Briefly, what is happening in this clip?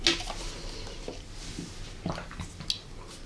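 Wet slurping, squishing and sucking as jelly is squeezed out of plastic syringes and eaten, with plastic clicks from the syringes.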